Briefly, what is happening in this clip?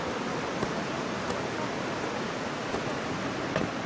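Steady rush of a mountain river running over boulders in a gorge.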